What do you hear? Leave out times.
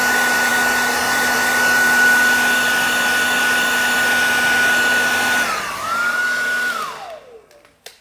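Heat gun blowing hot air onto a Nexus 5X motherboard to reflow its chips against the bootloop fault, running with a steady whine over the rush of air. It dips briefly, comes back.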